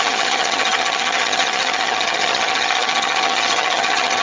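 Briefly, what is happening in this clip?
Super 8 film projector running, a steady mechanical whirr with a constant tone that does not change.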